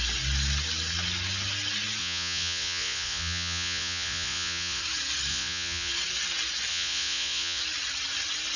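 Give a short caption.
Chicken breast pieces frying in hot oil in a wok, a steady sizzle as they brown.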